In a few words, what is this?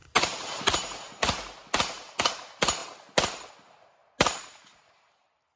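gunshot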